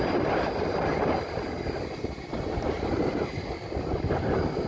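Electric Blade 500X RC helicopter flying at a distance, a faint steady whine from its motor and rotors under gusting wind buffeting the microphone.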